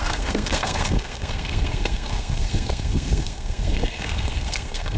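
Wind buffeting the microphone as a Trek X-Caliber 9 mountain bike rolls over a rough dirt trail, with tyres on gravel and scattered clicks and knocks from the bike rattling over the bumps.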